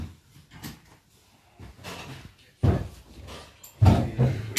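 Several irregular knocks and thumps of objects being handled and set down, the loudest a cluster about four seconds in.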